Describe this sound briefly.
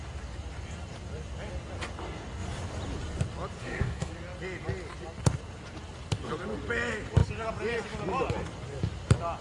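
Footballs struck on a grass training pitch.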